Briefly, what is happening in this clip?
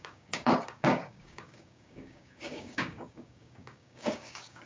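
Hard plastic tool case being handled and shifted, giving a string of knocks and clunks.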